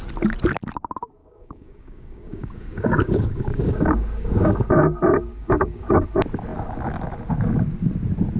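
Tide-pool water heard through a camera plunged underwater: the surf and wind hiss cuts off about half a second in, then muffled underwater sloshing and rumbling with many sharp knocks and clicks.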